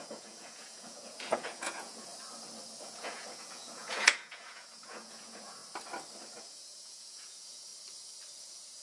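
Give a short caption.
Light knocks and taps of a plastic bowl, container and food being handled on a countertop.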